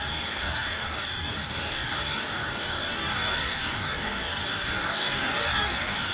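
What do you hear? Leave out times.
Steady road and wind noise of a car driving, with a faint steady high-pitched whine over it.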